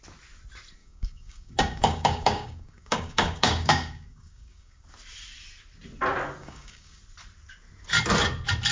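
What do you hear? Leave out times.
Metal clunks and clatter as a heavy aluminium torque plate is worked up off the head studs of an aluminium LS engine block and the head gasket is lifted off, coming in several bursts of knocks with short pauses between.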